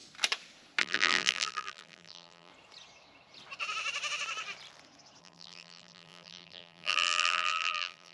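Goats bleating: three long, wavering bleats of about a second each, a fainter one about three and a half seconds in, then two louder ones near the end.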